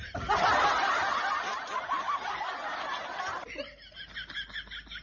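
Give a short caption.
Rapid, rhythmic snickering laughter.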